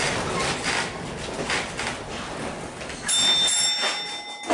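Vintage streetcar rolling along its track with a rumbling, knocking running noise. Its bell is then struck twice, about three seconds in and again near the end, each strike ringing on.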